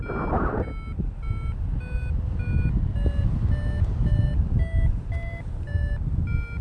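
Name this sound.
variometer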